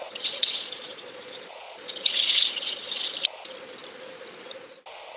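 Outdoor ambience: high chirping over a steady hiss, changing abruptly several times as if cut together, with louder chirps about half a second in and around two and a half seconds in.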